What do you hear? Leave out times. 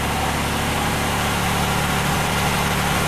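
Ford 4.9-litre inline-six idling steadily, heard from inside the cab, on its first run after reinstallation. The distributor has only been stabbed in and not timed, but the engine runs evenly, which the owner takes as close to correct timing. It runs without its accessory belt.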